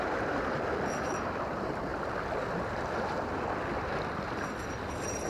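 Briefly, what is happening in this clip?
Sea waves washing against the rocks of a seawall.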